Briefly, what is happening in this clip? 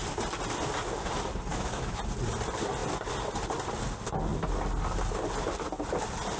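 Plastic trash bags rustling and crinkling as they are handled close to the microphone, with a steady low rumble underneath.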